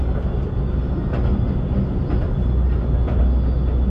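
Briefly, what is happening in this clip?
Ampang Line LRT train heard from inside the carriage: a steady rumble of wheels on rail with a high motor whine.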